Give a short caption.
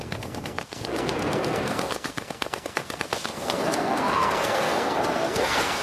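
Wind buffeting a skydiver's helmet-camera microphone.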